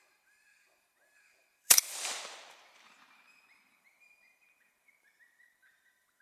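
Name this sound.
rifle shot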